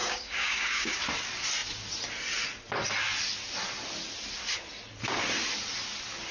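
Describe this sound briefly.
Long-handled floor squeegee worked in strokes across a tiled floor.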